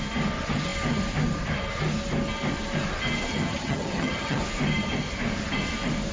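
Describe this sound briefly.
Narrow-gauge steam locomotive getting under way.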